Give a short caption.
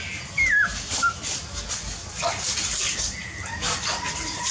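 Newborn puppies suckling at their mother, giving a run of short wet clicks and smacks, with a few brief high squeaks and quick chirps among them.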